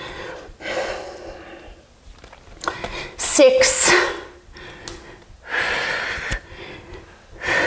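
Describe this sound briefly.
A woman breathing hard during a fast interval exercise.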